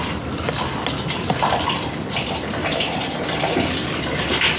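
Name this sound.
pouring water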